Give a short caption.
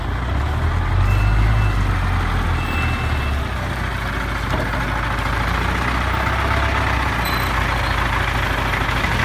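Diesel engine of a CAT 920 wheel loader running as the machine drives about, its revs rising and falling several times.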